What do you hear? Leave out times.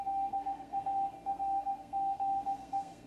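Morse code (CW) from a shortwave receiver: a single steady-pitched tone keyed on and off in dots and dashes, sending the W1AW amateur radio bulletin that is being decoded to text live, over faint receiver hiss.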